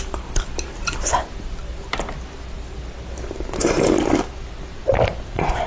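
Close-miked chewing with small wet mouth clicks. About three seconds in come loud, noisy slurps of cold broth with agar-jelly noodles, drunk straight from a glass bowl.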